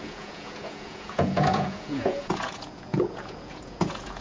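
Soup being ladled and poured from a large stockpot into a smaller pot, with liquid splashing. A few sharp knocks come from the metal ladle striking the pot rims.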